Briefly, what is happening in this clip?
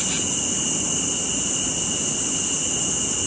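Steady chorus of crickets, a constant high-pitched trilling, over a low background hiss.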